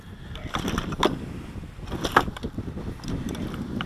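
A few short, sharp clicks and knocks of objects being handled on a cluttered workbench, over a steady low rumble of background noise.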